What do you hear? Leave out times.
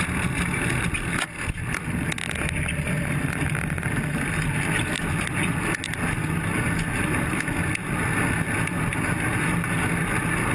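Steady rumble of road noise and wind on a handlebar-mounted camera while cycling.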